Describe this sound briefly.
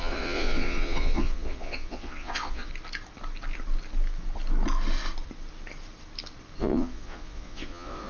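A person slurping and chewing saucy instant noodles, with a few long slurps and wet mouth sounds.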